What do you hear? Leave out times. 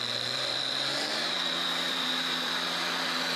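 Diesel pickup truck doing a burnout, its engine held at high revs with a steady high whistle over it and the rear tyres spinning.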